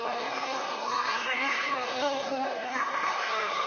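A group of young children's voices shouting and chattering at once, many overlapping.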